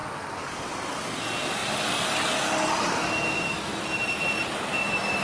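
Motorbike and road traffic noise, a steady rush without breaks. From about one and a half seconds in, a short high tone repeats about once a second over it.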